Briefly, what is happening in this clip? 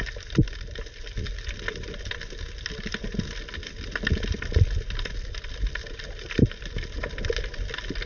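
Underwater ambience through a waterproof camera housing on a spearfishing dive: a steady crackling hiss.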